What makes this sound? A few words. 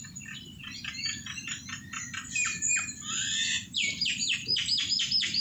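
bird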